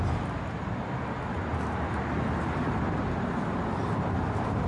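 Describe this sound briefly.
Road traffic rumbling across the bridge deck overhead, with one vehicle passing louder.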